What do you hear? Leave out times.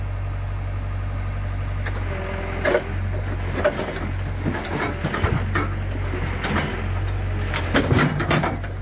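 Komatsu WB-150AWS backhoe's diesel engine running steadily while its hydraulic thumb and bucket grab logs.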